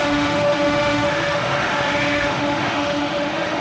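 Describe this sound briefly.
Two GE wide-cab ('thundercab') diesel locomotives working at notch 8, full throttle, as distributed-power units, their engines droning with a steady whine and fading steadily as they pull away.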